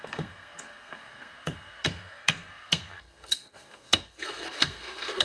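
Hatchet splitting kindling on a wooden stump: sharp knocks about twice a second. Near the end, water pouring.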